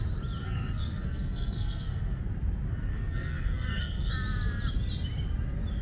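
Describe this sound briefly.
Birds chirping in repeated bursts of quick, high twittering, over a steady low rumble.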